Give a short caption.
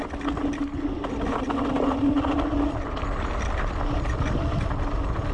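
Electric scooter being ridden.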